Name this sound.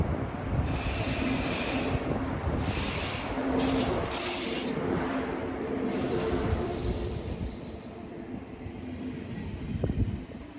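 train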